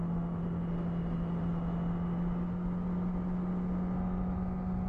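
Motorcycle engine running at a steady speed while riding, one unchanging drone over a steady rush of wind and road noise.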